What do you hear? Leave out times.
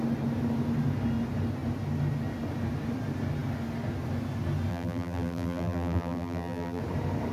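Dubai Fountain show: a crowd of onlookers chattering over steady, sustained tones.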